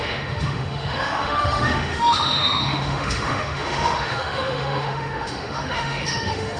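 Volleyball rally: the ball struck by players' hands a few times as it is passed, set and hit, with players' voices calling out over it, echoing in a large gym.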